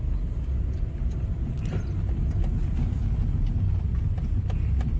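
Steady low rumble of a moving vehicle, with a few faint clicks.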